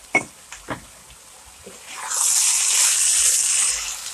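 Two light knocks, then from about two seconds in a spatula stirring minced meat and diced onions in a hot frying pan, the food sizzling and hissing for nearly two seconds before it eases off.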